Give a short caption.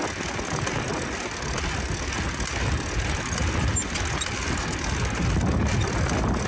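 Wind and road rumble on the microphone of a handlebar-mounted camera on a moving bicycle, a steady low rush from the air and the tyres on cracked pavement.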